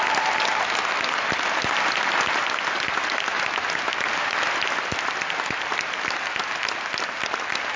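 Concert audience applauding, with distinct single claps close by standing out from the mass of applause; the applause slowly dies down.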